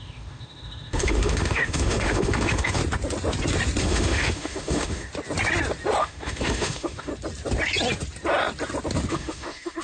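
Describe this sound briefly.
Wild jungle chickens (junglefowl) calling.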